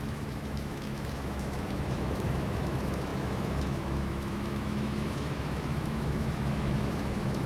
Koto island, Taiwan - Standing on the embankment side
Standing on the embankment side, Aircraft flying through, Sound of the waves
Zoom H2n MS +XY
Lanyu Township, Taitung County, Taiwan